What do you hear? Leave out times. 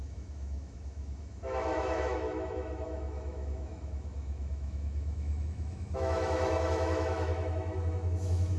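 EMD SD40-2 diesel locomotive approaching under power, its 16-cylinder two-stroke engine a low rumble that grows steadily louder.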